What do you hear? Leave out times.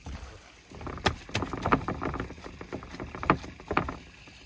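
Gloved hands squishing and kneading a wet minced-meat filling of onion, herbs and raw egg in a metal tray.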